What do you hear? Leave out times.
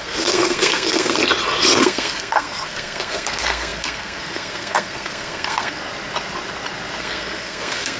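Intermittent clicks, knocks and scrapes of a spoon and cookware being handled while noodle soup is served and eaten, some short sharp and some longer rustling.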